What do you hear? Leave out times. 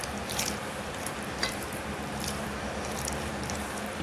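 Rice and boiled vegetables being squished and mixed by hand on a plate, picked up close by a clip-on microphone.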